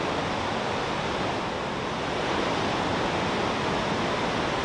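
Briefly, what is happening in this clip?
Kinuseo Falls, a 70-metre waterfall on the Murray River, and its whitewater rapids rushing in a steady, loud wash of water noise.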